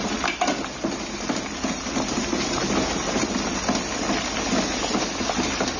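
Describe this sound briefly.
Water boiling hard in the base of a stacked steamer pot under a perforated steamer tray, a steady, dense bubbling and hissing of steam.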